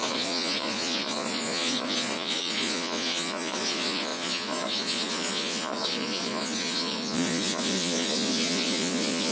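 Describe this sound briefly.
Palm sugar, water and peanuts being worked on a ceramic plate with a wooden pestle to make peanut sauce: wet sloshing and grinding over a steady noisy background.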